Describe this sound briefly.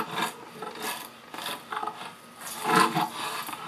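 Drawknife shaving the bamboo backing of a laminated hickory-and-bamboo bow stave.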